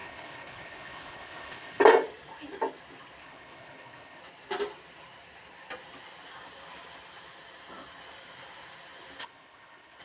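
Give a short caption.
Potato fries deep-frying in oil in a black iron wok: a faint steady sizzle. A few sudden loud clinks from the perforated steel skimmer against the pan break through it.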